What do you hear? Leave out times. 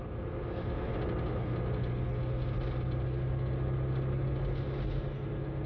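Interior of a Mercedes-Benz Citaro diesel bus under way: a steady low drone from the engine and drivetrain with a few held tones above it, plus light rattling from the body and fittings.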